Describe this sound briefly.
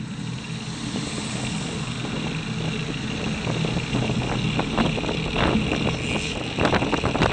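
Riding noise picked up by a bicycle-mounted action camera: wind rushing over the microphone and rattling knocks as the bike rolls over bumps.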